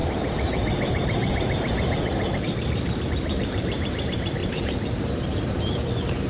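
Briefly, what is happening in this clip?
Steady rain falling on leaves and water, with a few sharp drop ticks.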